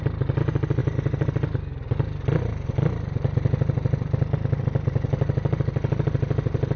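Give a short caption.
Motorized bicycle ('sleep engine') powered by a small motorcycle engine, heard from the rider's seat.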